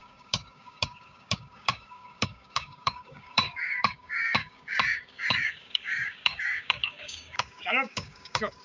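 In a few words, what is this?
hammer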